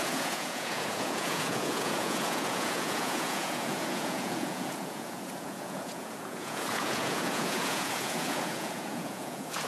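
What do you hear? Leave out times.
Small waves breaking and washing up a sandy bay beach at the water's edge.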